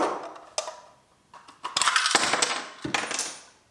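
Hard plastic battery housing clicking, knocking and scraping as the cell pack of an 18 V tool battery is worked out of it: a few sharp clacks, with a longer rattling scrape about two seconds in.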